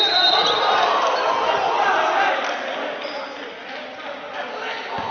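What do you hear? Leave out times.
Gymnasium crowd and players cheering and shouting.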